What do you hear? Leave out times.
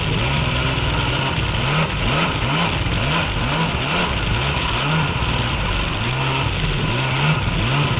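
Personal watercraft engine running at speed, its pitch rising and falling as the throttle is worked over the waves, with water rushing and spraying around the hull.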